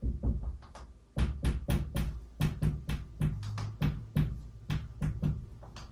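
Dry-erase marker writing on a whiteboard: a quick run of short taps and scratches as each stroke is made, with one louder knock near the end.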